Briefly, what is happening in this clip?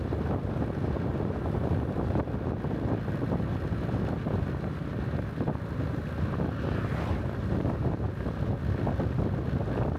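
Loud, steady wind noise buffeting the microphone, a dense low rumble.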